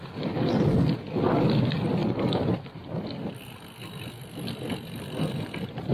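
Gravel bike's tyres rolling over a rough dirt-and-gravel road: a rushing noise that swells and eases irregularly.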